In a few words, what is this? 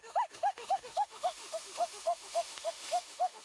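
turkey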